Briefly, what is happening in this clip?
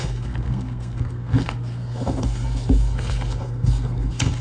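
A sheet of paper being folded and creased by hand on a hard tabletop: irregular rustles, swishes and sharp taps as the folds are pressed flat, over a steady low hum.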